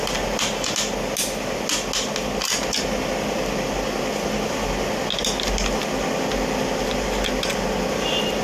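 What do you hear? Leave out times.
Sharp clicks and taps of a small screwdriver and fingers working on the opened plastic underside of an HP ProBook 4530 laptop.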